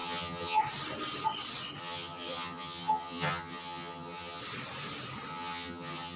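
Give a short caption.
Cloth rubbing chalk off a chalkboard in many quick back-and-forth strokes.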